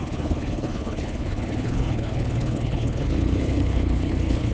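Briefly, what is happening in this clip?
Motorrad TTX150's single-cylinder 150 cc engine working under load.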